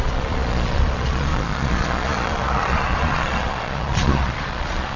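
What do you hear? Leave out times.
1989 Renault Espace's 2.1 turbodiesel engine being started with difficulty and running.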